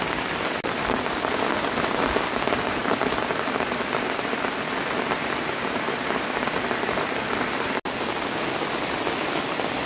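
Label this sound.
rain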